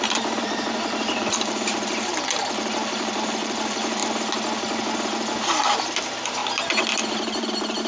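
An aluminium speed square and a pencil handled on a wooden board: separate sharp clicks and taps every second or so, then a quick run of scratchy ticks and scrapes near the end, over a faint steady hum.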